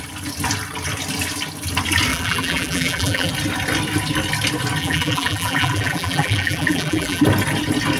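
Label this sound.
running water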